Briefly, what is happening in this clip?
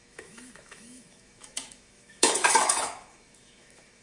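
A spoon clinking and scraping against a bowl as whipped cream is scooped onto a cake layer: a run of light clicks.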